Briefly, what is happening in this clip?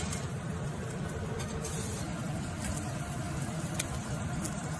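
Butane gas grill burner running with a steady rushing flame, and a few faint crackles from chicken wings cooking on the rack.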